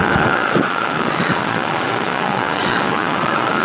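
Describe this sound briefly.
Fire truck siren sounding a wail.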